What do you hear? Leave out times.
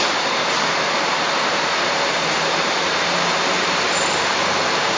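Steady rushing noise of an elevated metro platform.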